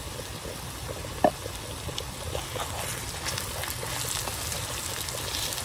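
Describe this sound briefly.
Onions and turmeric sizzling in a frying pan.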